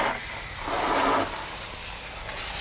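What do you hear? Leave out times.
Water spray rinsing the scrubbed truck suspension: a continuous hiss that swells and eases as the jet moves over the parts.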